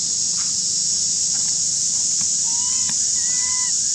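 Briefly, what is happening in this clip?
Steady high-pitched drone of forest insects, with short squeaky coos that rise and fall from an infant macaque.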